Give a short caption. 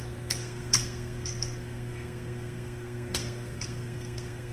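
Poker chips clicking together in a player's hands as he counts out a stack.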